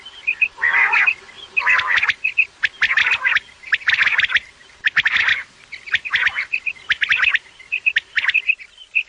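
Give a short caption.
Common quail calling over and over in quick clusters of short, sharp notes.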